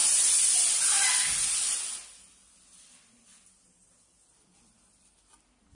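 A loud rushing hiss like compressed air or spray, starting suddenly and lasting about two seconds before dying away, with a faint thump near the end.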